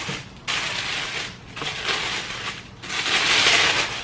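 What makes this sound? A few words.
tissue paper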